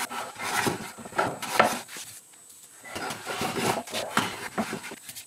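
Small hand plane scraping faint, short shaving strokes across the end of a wooden beam, cleaning up a rough bandsaw cut, with brief pauses between passes.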